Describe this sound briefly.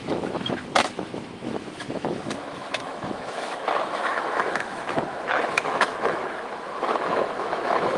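Skateboard wheels rolling over smooth concrete, with sharp clacks of the board scattered throughout.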